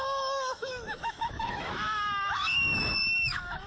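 Two riders on a slingshot ride screaming and laughing as they are flung through the air. There is a long held scream at the start, a rising one about two seconds in, and a very high shriek near three seconds. A steady low rush of wind runs over the microphone underneath.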